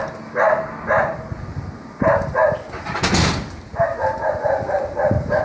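A dog barking over and over, about two barks a second, then a quicker run of barks in the second half. A sharp thump, the loudest sound, comes about halfway through.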